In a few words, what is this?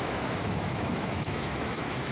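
ocean waves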